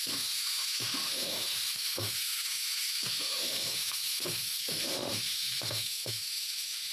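Sliced onions frying in ghee in a kadai, a steady sizzle, while a slotted metal spoon stirs them and scrapes against the pan every second or so.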